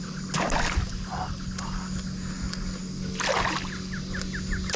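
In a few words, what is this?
fish splash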